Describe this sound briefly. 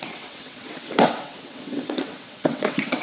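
A toddler handling a baby doll and a handbag on a stone hearth: small knocks, clicks and rustling.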